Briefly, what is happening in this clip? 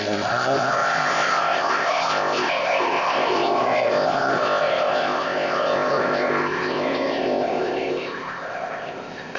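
Volkswagen Golf GTI Mk7's 2.0-litre turbocharged four-cylinder breathing through an Fi Exhaust catless downpipe and valved cat-back muffler, revving up hard several times with the pitch rising and dropping between runs.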